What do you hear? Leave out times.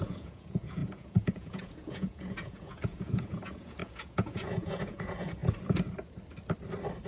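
Agate burnisher rubbing along the rim of a silver bezel, burnishing it down over a cloisonné enamel: a run of soft, irregular scratches and small ticks.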